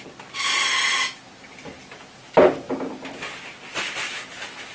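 Aerosol spray can hissing into the bore of a cast-iron lathe tailstock, a brief squirt and then a steady spray of about a second. A sharp knock follows a little later, the loudest sound, then faint rustling of paper tissue.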